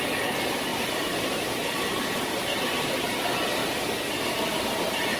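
Steady rushing of water pouring and spraying from an indoor water park's play structure.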